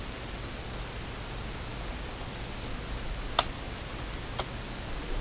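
Scattered single clicks from a computer mouse and keyboard as a value is edited in a software field, over a faint low hum.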